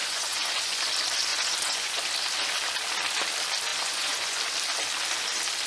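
Marinated chicken pieces and thick green chillies deep-frying in hot oil in a karahi: a steady sizzle thick with tiny crackling pops.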